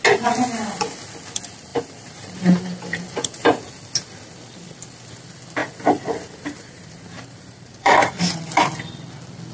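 Metal wire skimmer clinking and scraping against the kadai and a ceramic plate as fried fritters are scooped out of the oil and tipped onto the plate: scattered light clicks, with two louder clatters about eight seconds in.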